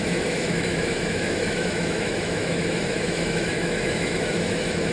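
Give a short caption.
Steady rushing noise of a vertical indoor skydiving wind tunnel's airflow and fans, running at flight speed, with a low steady hum under the rush of air.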